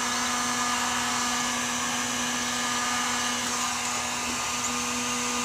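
Electric heat gun running steadily as it heats a PVC pipe wall to soften it: a faint, even motor hum with a hiss of blown air.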